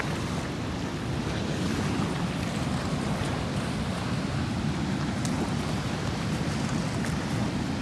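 Steady low rush of water pouring through the open gates of the Bonnet Carré Spillway, mixed with wind on the microphone.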